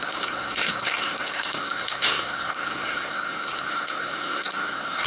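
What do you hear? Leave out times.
Lego Technic plastic parts clicking and rattling as they are handled: scattered single clicks.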